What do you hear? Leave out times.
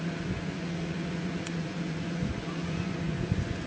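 Steady low machine hum.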